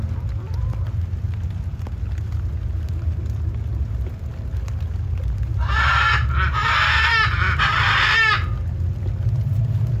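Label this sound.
poultry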